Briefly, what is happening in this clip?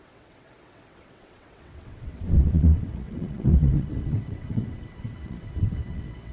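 Steady rain hissing.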